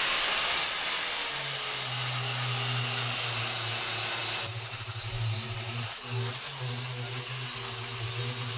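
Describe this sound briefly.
Electric angle grinder running with a steady high whine, grinding the face of a wood slice smooth.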